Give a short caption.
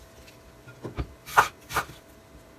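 Kitchen knife slicing waxy salad potatoes on a wooden chopping board.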